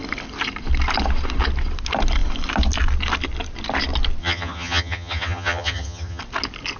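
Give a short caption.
Close-miked chewing and mouth sounds of someone eating spicy braised chicken and rice, with frequent small clicks and taps of wooden chopsticks against plastic takeout containers.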